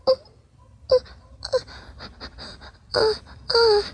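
A man's short moans, five in a row, the last two longer.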